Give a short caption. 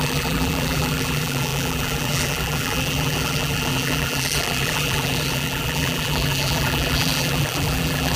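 A motorboat's engine running at a steady speed, with water rushing and splashing along the hull as the boat moves across choppy lake water.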